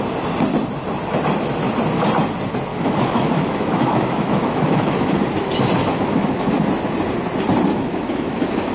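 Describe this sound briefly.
Cream-and-red limited-express electric multiple-unit trains running on the line, with a steady rolling rumble and sharp wheel clacks over rail joints at uneven intervals.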